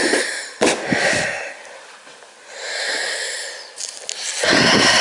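A person's breathing close to the microphone: three breathy, hissing breaths, the last and loudest about five seconds in, with a single click about a second in.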